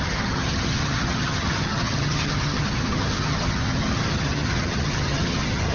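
Fountain water pouring from a giant suspended-tap sculpture and splashing into its basin: a loud, steady rush and splash.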